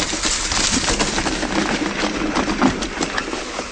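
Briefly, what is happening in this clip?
Mountain bike rolling fast down a leaf-littered dirt trail: tyres crunching over leaves and dirt, with many irregular clicks and knocks as the bike rattles over bumps. A low buzz comes and goes underneath.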